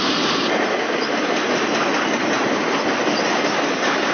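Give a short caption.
Freight train cars rolling past close by: a steady loud rumble of steel wheels on rail with clickety-clack over the rail joints.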